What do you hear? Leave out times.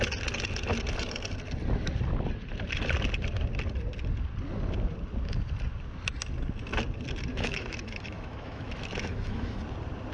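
Mountain bike riding over a dirt trail: tyres crunching over the surface and the bike rattling with many small clicks and knocks over bumps, with wind buffeting the microphone as a steady low rumble.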